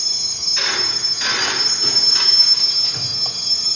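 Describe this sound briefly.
Nitrogen flowing from the bottle through the charge kit into a Tramac hydraulic hammer's accumulator: a steady thin high-pitched whistle over a faint hiss.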